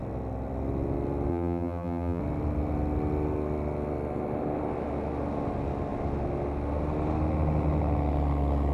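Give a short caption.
Camera drone's propellers humming, the pitch of its several motors rising and falling together as it manoeuvres.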